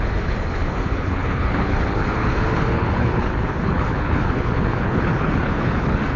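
MV Agusta Turismo Veloce 800 motorcycle on the move, its three-cylinder engine pulling with a note that climbs slowly in pitch partway through. A heavy, steady rush of wind and road noise on the rider's microphone dominates.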